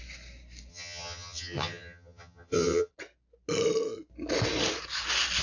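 A woman burps twice in short bursts, about two and a half and three and a half seconds in. Quieter wet mouth and chewing sounds from eating pizza come before and after.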